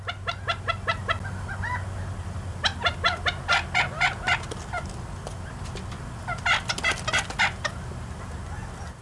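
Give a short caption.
A flock of California and Gambel's quail calling.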